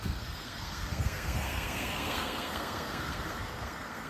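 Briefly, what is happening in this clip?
A car passes on the wet, slushy road.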